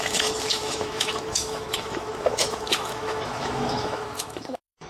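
Paper tissue rustling and crinkling as it wipes a mouth, picked up close by a clip-on microphone, with small irregular clicks throughout over a faint steady hum. The sound drops out briefly near the end.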